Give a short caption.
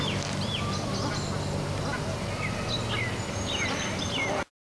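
Birds calling.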